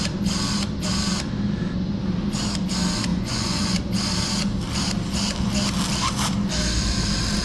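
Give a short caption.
Orthopaedic power drill boring across a greyhound's tarsal bones through a drill guide, the pilot hole for a 2.4 mm positional screw.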